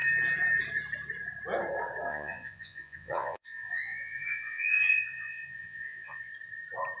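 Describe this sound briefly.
Animal calls at a zoo enclosure: short chirping calls that glide up and down over a steady high-pitched tone.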